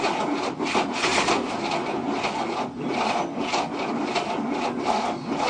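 Starter of a 1967 Cadillac's 429 V8 engaging with a sharp click, then cranking the engine over slowly in an uneven, rasping rhythm without it firing. The battery is too weak to spin it fast enough to start.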